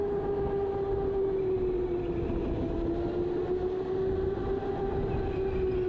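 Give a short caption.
Storm electric go-kart's motor whining at speed: one steady high whine that dips in pitch several times as the kart slows for corners and rises again on the straights.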